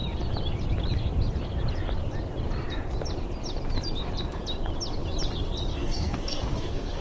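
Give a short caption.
Outdoor countryside ambience: many small birds chirping and singing over a steady low rumble.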